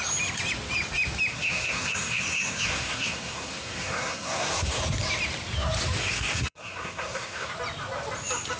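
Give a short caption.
Backyard poultry calling.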